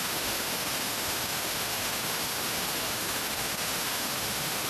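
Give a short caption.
Homemade 750cc radial engine on its first test start.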